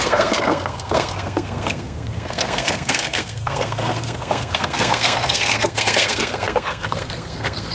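Irregular crunching and rustling of dry leaves and foliage close to the microphone, a run of sharp crackles. Short bird chirps come in near the end.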